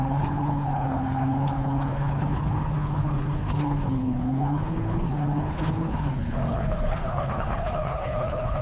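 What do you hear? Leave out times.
Toyota JZX100 Mark II's turbocharged straight-six revving up and dropping back again and again through a drift lap, with the tyres squealing and skidding on rubber that is wearing out.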